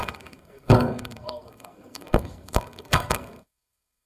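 A faulty wireless microphone producing sharp thuds and knocks: one at the start, a heavy one about a second in and three more near the end. Then the audio cuts out completely as the microphone goes dead.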